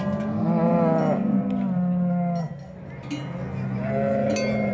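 Brown Swiss cows mooing: long, drawn-out moos from more than one animal, overlapping, then a pause of about a second and another moo near the end. Cowbells clink faintly in the pause and near the end.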